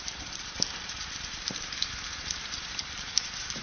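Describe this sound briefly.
Sea bass steaks frying gently in olive oil in an enamelled cast-iron skillet on low heat: a soft, steady sizzle with scattered small crackles and pops.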